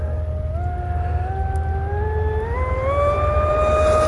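Fast electric RC speedboat under throttle: the brushless motor's whine climbs in pitch in steps and grows louder as the boat accelerates across the water.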